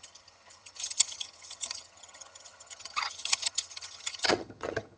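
Light plastic clicks and scrapes as fingers work at the hood of a scale RC truck body, feeling for how it opens. Near the end comes a louder bout of handling noise.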